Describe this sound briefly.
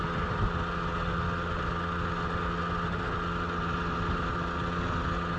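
Small 50 cc motorcycle engine running at full throttle on one steady, unchanging note, working hard to pull the bike up a steep grade.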